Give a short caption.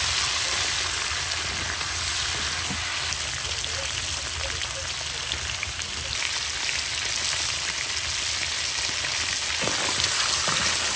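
Food frying in a hot pan.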